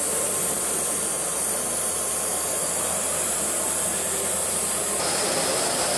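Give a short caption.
Steady hiss and rush of steam from a live-steam gauge 1 model of the LMS Turbomotive, a steam-turbine-driven locomotive.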